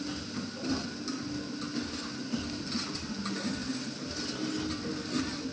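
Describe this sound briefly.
Metal spatulas clacking and scraping on a hot steel teppanyaki griddle as fried rice is chopped and turned, over a steady sizzle.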